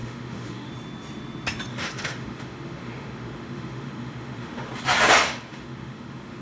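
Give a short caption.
Kitchen clatter of dishes and utensils.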